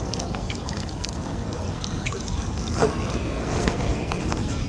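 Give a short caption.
Water splashing and dripping as a landing net holding a small carp is lifted out of the water.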